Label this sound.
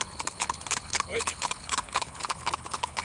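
horse hooves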